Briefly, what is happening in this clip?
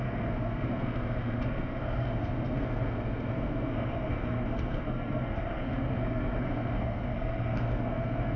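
Steady low hum and rolling noise of a vehicle moving along a street at an even speed, with a few faint clicks.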